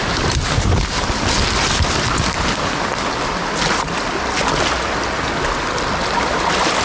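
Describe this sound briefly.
Rushing water of a small rocky stream running steadily, with scattered knocks and bumps close to the microphone.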